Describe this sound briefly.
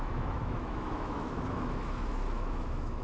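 Wind rushing over the microphone of a moving bicycle-mounted action camera, with city traffic and tyres on a wet road beneath it.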